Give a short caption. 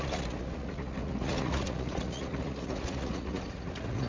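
Off-road rally car's engine working hard, the revs climbing and dropping back several times as it changes gear. Under it runs a constant rattle of the vehicle on rough track, with frequent sharp knocks from bumps.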